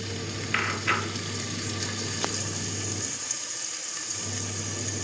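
Potato chunks frying in oil in an aluminium pressure cooker, being lightly browned: a steady sizzle with a couple of small crackles about a second in, over a low hum.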